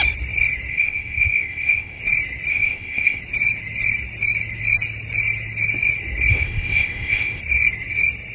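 Cricket chirping in an even rhythm, about two to three chirps a second on a single high note, over a faint low hum.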